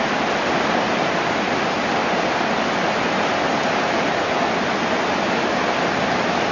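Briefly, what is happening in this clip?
Steady rain falling on the surface of a lily pond, an even, unbroken hiss of drops striking water and lily pads.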